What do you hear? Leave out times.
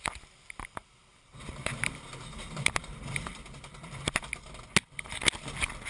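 Glider landing on a grass airfield.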